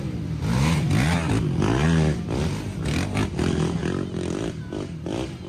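Race ATV engines revving hard, the pitch rising and falling again and again as the riders work the throttle up the hill climb. More than one machine is heard at once, loudest about one and a half seconds in.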